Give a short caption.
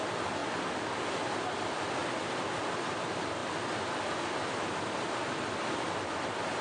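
Steady rushing noise of waves and wind, even in level with no rise or fall.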